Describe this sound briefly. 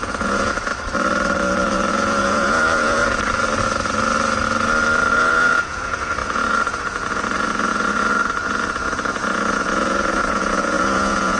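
Kawasaki KDX220 two-stroke single-cylinder dirt bike engine under way on a trail, its pitch rising and falling constantly as the throttle is worked.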